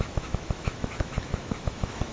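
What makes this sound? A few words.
marker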